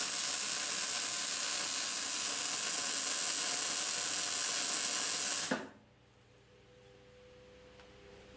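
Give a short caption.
Wire-feed welder's arc burning steadily while a bead is laid around a round workpiece turning in a welding rotator, building up material on the part.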